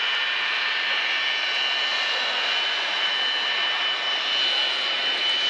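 Military jet engines running steadily as aircraft taxi: a constant high whine at several pitches over an even rush of noise.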